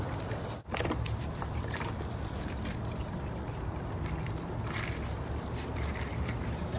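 Six-week-old puppies moving about on grass and dirt, giving faint scattered patter over a steady low rumble, with a short squeak near the end.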